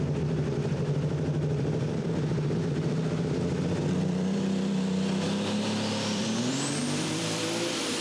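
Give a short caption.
Light super stock turbocharged diesel pulling tractor running flat out under load, with a high turbo whistle.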